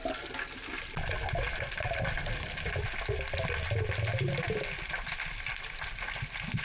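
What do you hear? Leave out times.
Underwater ambience picked up through a waterproof camera housing: a steady hiss with scattered sharp clicks and crackles.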